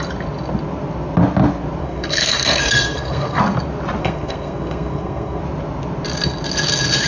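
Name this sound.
ice in glass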